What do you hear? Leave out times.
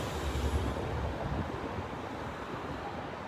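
Street traffic.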